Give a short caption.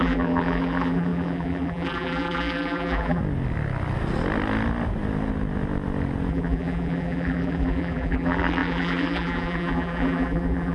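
Motocross dirt bike engine revving hard, its pitch repeatedly rising and dropping as the rider accelerates, shifts and backs off over the track, heard from a helmet-mounted camera.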